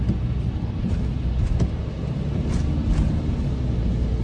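Car driving in heavy rain: a steady low road and engine rumble, with a few faint ticks.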